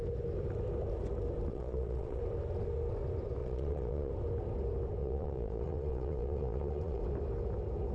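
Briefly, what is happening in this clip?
Wind rushing over an action camera's microphone on a moving road bike: a steady, loud rumble with a constant hum running through it.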